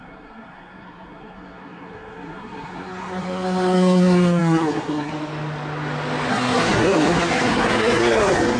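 Cars driving past at speed one after another, each engine note swelling as it approaches and dropping in pitch as it goes by; the loudest pass comes about halfway through, a second one near the end.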